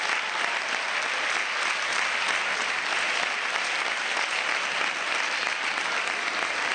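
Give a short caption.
Theatre audience applauding steadily, a dense even clapping that does not let up.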